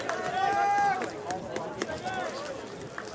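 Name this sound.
crowd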